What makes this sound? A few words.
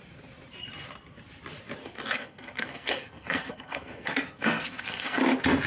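cardboard box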